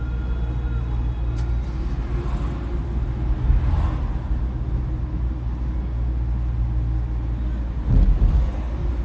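Car engine and road noise heard from inside the cabin while driving slowly, a steady low hum. A loud low thump about eight and a half seconds in is the loudest moment.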